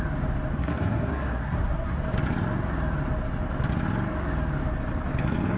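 Harley-Davidson V-twin motorcycle engine running steadily with a low, uneven pulse.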